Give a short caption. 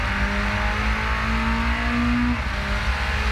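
Race car engine heard from on board under hard acceleration, its pitch climbing steadily.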